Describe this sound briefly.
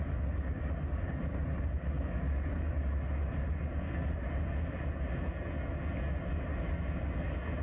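Wind buffeting the microphone of a bicycle-mounted GoPro while riding on a paved road, with road noise from the tyres: a loud, steady, low rumble.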